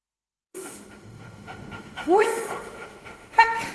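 Silence for about a second, then a Belgian Malinois panting hard during bite work. Two loud pitched calls come over it, about two seconds in and again near the end.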